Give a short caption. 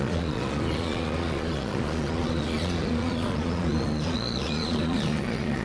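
Construction machine engine running at a steady hum.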